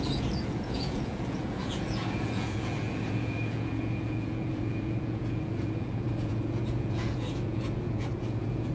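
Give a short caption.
Intercity coach bus on the move, heard from inside the cabin: a steady low engine and road drone, with scattered light rattles and clicks from the body.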